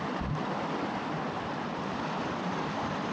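Steady rush of a fast-flowing stream, running hard after heavy rain, with one brief low bump just under half a second in.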